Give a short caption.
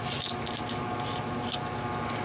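Scattered light clicks and small handling noises as hands work with spark plug wires and a marker.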